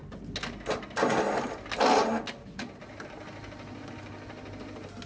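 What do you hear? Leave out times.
ACP-PRO automatic inkjet CD and ID-card printer printing, its print-head carriage shuttling back and forth in a steady quick rhythm of clicks.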